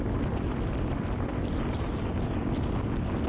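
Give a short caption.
Yamaha WR250R's single-cylinder four-stroke engine running at a steady cruising speed.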